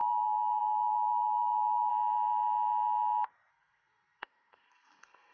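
Emergency Alert System attention signal, the steady two-tone alarm, announcing a Tropical Storm Warning; it cuts off sharply about three seconds in, leaving a hush broken by a couple of faint clicks.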